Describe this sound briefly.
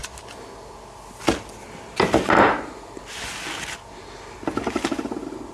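Metal blade prying at the seal in a Ford brake caliper bore: a few sharp clicks and scrapes.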